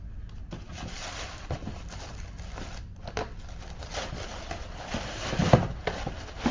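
Packaging crinkling and rustling as it is handled, with scattered light clicks and one louder knock about five and a half seconds in.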